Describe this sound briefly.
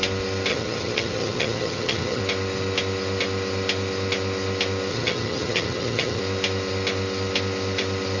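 Bucket milking machine running on a cow: the pulsator clicking in a steady even rhythm over the constant hum of the vacuum pump.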